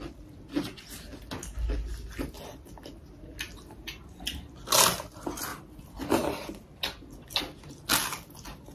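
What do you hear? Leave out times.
A person chewing and biting into pork curry with rice, with irregular wet smacks and sharp crunches.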